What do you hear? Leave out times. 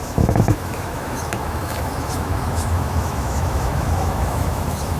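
Sharp clicks and knocks.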